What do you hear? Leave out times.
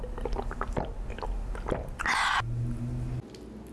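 Close-miked chewing of a large burrito, with wet mouth clicks and smacks coming irregularly and steadily.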